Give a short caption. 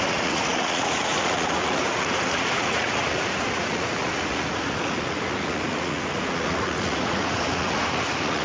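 Low surf breaking on a sandy beach, with foam washing up the sand.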